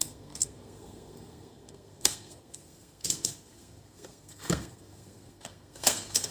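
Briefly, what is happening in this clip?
Screwdriver work on the back-cover screws of an HP ProBook 450 G5 laptop: scattered light clicks and taps.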